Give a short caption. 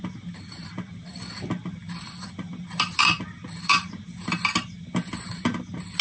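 Kitchen knife stabbing slits into halved eggplants in a glass baking dish, its tip clicking and tapping on the dish and wire rack beneath in an uneven run of sharp taps.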